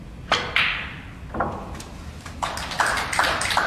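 Snooker shot: the cue tip strikes the cue ball with a sharp click, the cue ball clacks into a red about a quarter-second later, and a duller knock follows about a second after as the red goes to the pocket. From past halfway comes a run of quick, irregular light clicks.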